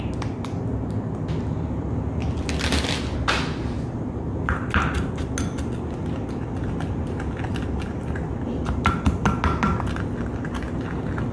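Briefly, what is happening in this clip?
A wooden spoon stirs sauce in a glass bowl with a few light clicks.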